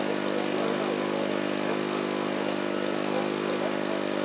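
An engine running steadily at constant speed, an even drone with no change in pitch.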